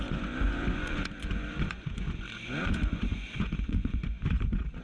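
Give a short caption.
Suzuki motocross bike's engine revving hard and dropping off again and again through the race.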